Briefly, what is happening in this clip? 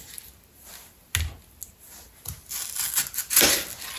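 Kitchen knife slicing a peeled mango and tapping down on a thin plastic cutting board.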